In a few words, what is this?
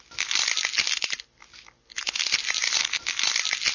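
clay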